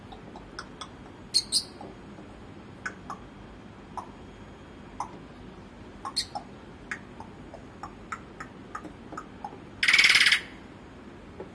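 African grey parrot making a scatter of short clicks and brief chirps, with one harsh squawk lasting about half a second near the end.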